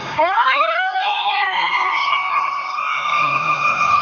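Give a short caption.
Fire engine running as it pulls out.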